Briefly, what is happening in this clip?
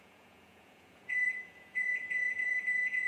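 Built-in steam oven's control panel beeping as the cooking time is set: one beep, a pause.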